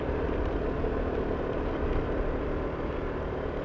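Motorcycle engine running steadily under load while climbing a steep road.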